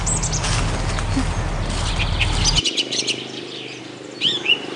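Birds chirping over a low steady outdoor background, which cuts off about halfway through; short falling chirps follow near the end.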